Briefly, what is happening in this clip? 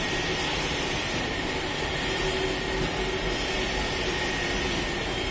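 Automatic cartoning machine running steadily, packing bags into cartons: continuous mechanical noise with a steady high whine and a few sharp clicks.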